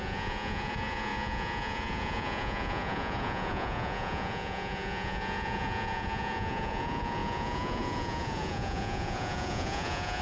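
FPV racing quadcopter's brushless motors and propellers whining, heard from the camera on board, the pitch wavering with throttle and dipping near the end before rising again. Wind buffets the microphone underneath.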